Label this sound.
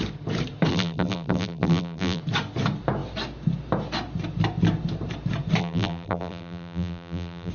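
tap water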